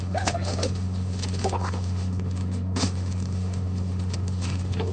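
A thin plastic shopping bag rustling and crinkling while shrink-wrapped albums are handled and pulled out of it, over a steady low hum inside the car's cabin.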